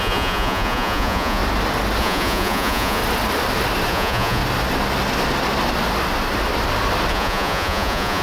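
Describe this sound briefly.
Steady rumble of engine and road noise from a vehicle moving slowly through dense city traffic, with no distinct events.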